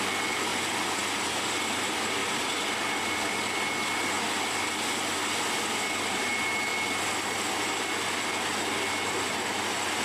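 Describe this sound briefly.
AgustaWestland AW139 helicopter's twin turboshaft engines running steadily: a constant turbine whine, with a few high steady tones over a broad rush of noise.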